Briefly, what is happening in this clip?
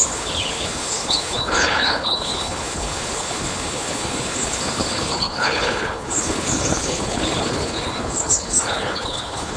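A person blowing into a smouldering cedar-bark tinder nest to coax the ember into flame.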